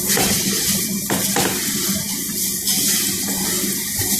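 Sliced onion being scraped off a cutting board into a stainless steel bowl: a soft rustling hiss with three light taps in the first two seconds.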